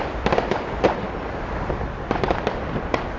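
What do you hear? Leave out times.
Aerial fireworks display.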